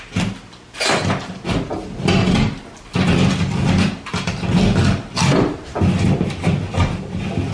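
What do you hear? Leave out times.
Utility knife blade scraping and cutting away torn drywall face paper and crumbling gypsum around screw holes, in irregular short scratchy strokes.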